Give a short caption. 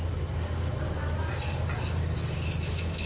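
Light clicks and clinks of chopped cashews, almonds and pistachios being picked by hand off a ceramic plate and scattered over vermicelli in a glass bowl, coming in a few small clusters, over a steady low hum.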